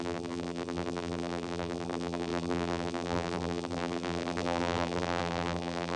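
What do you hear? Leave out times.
Steady rushing noise, even in level.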